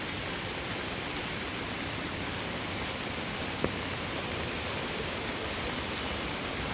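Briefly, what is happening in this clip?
Steady rain falling on a wet road.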